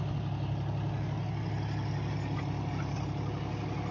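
John Deere 5204 tractor's diesel engine running steadily, driving a PTO rotary tiller (rotavator) that churns the soil behind it, an even low hum throughout.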